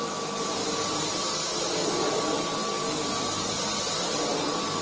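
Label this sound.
vacuum cleaner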